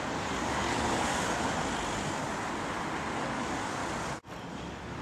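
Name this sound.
traffic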